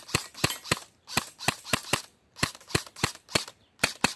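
VFC SCAR airsoft rifle firing in semi-auto: a rapid string of sharp single shots, about four or five a second, broken by a few short pauses.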